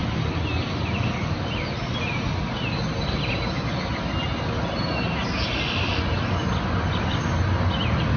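Rural outdoor ambience: scattered short chirps of songbirds over a steady low rumble.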